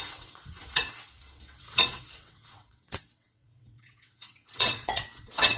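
A hand squishing soaked soya chunks through a thick curd marinade in a glass bowl, with sharp ringing clinks about once a second as the bangles on the wrist knock against each other and the glass. The clinks pause briefly just past the middle, then come close together near the end.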